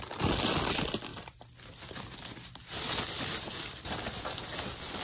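Plastic shopping bag and candy wrappers crinkling and rustling as they are handled. The rustling is loudest about half a second in, dips briefly, then carries on more softly.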